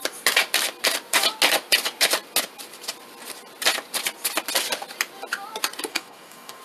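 Tarot cards being shuffled and handled: a run of light, irregular card clicks and flicks, several a second, thinning out near the end.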